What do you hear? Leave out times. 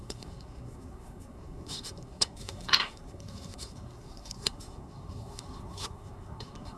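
Blue painter's tape being pulled off the roll, torn and pressed onto a motorcycle helmet shell: a few sharp rips and crackles.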